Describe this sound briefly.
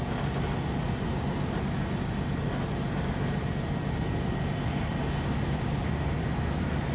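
Steady running noise inside the cab of a DAF XG+ truck cruising on the motorway: a low engine drone mixed with tyre and road noise.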